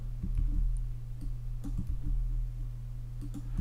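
Scattered faint clicks of a computer mouse and keyboard as keyframes are pasted and the timeline is scrubbed, over a steady low hum.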